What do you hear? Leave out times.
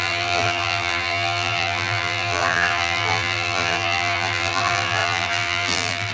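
Electric hand mixer running steadily, its beaters working flour into cake batter in a stainless steel bowl.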